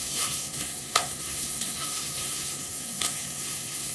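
Diced onion, bell pepper and jalapeño sizzling in oil over medium-high heat in an enameled Dutch oven, stirred with a spatula that scrapes the pot a few times.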